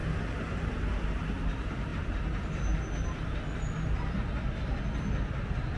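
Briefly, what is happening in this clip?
Busy city street traffic: a steady low rumble of vehicle engines.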